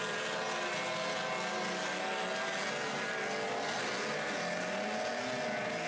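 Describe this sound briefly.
Several 15 hp outboard motors on small racing boats running at high revs, their pitches rising and falling and overlapping.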